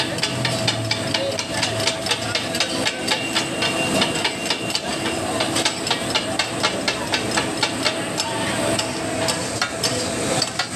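Steel spatula blades clanging and chopping on a large flat iron griddle as katakat is made: a fast, irregular metallic clatter of many strokes a second. Frying meat hisses underneath.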